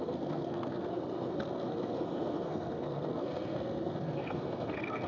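Steady road and wind noise inside a car's cabin at highway speed, with a few faint short high-pitched tones near the end.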